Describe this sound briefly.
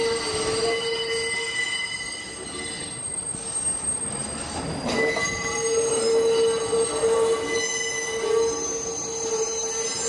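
New York City subway train (R142 cars) with its steel wheels squealing on curved track: several steady high-pitched tones that swell and fade over the rumble of the moving cars.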